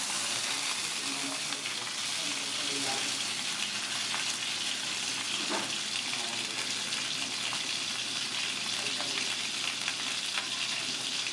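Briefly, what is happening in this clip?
Whole striped surgeonfish frying in oil in a wok.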